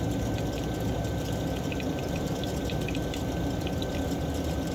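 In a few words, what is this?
squirrel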